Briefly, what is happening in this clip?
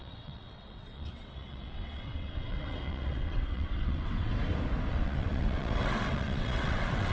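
Boeing 777-200LR's twin jet engines during a landing.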